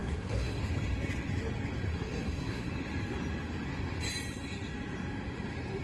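Freight train tank cars rolling past close by: a steady, heavy rumble of steel wheels on the rails, with a brief higher hiss of wheel noise about three and a half seconds in.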